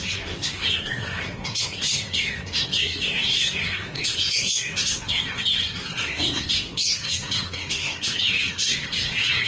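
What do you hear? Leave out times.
Aviary cockatiels chirping and squawking, many short calls overlapping without a break.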